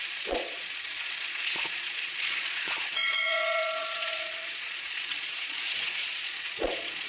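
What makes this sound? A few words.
frying fish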